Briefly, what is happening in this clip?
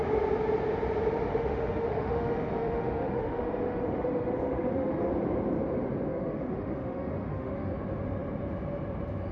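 81-717/714 'Nomernoy' metro train pulling out of the station. Its traction motors whine, several tones rising steadily in pitch as it accelerates away, over a rumble that slowly fades.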